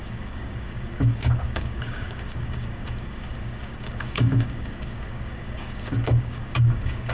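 Stack of trading cards being handled and flipped through, giving four sharp taps and knocks over a steady low hum.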